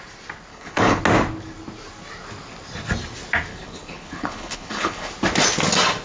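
A hammer striking the new wooden window framing: a loud blow just after the start, two more in quick succession about a second in, then lighter knocks and a pair of duller knocks near the end.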